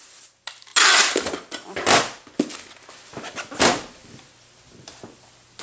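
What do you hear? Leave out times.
Kraft packing paper crinkling and rustling as it is tucked around items in a cardboard shipping box.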